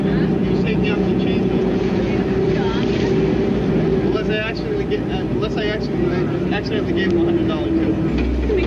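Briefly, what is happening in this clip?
Boat engine running steadily, a continuous drone with a held tone, with indistinct voices talking over it.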